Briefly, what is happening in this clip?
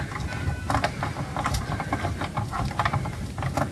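Screwdriver turning the captive screw that fastens a plastic speaker strobe housing to its mounting bracket: a run of irregular small clicks and scrapes.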